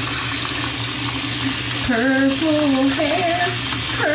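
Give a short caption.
Bathroom sink tap running.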